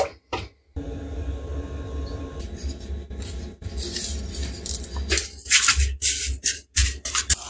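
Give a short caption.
Hands handling seed containers, paper towel and potting media: sharp clicks, rustling and scraping, with a low hum underneath.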